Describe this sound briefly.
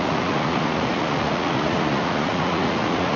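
Bow Falls on the Bow River, a broad waterfall and rapids, rushing with a steady roar of white water.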